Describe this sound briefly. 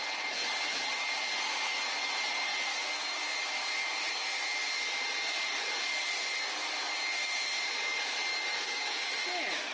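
Handheld hair dryer blowing steadily, a rush of air with a thin steady high whine.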